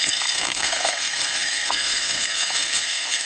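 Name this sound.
pencil on paper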